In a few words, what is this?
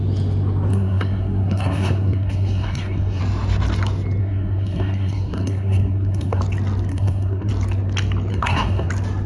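paper bag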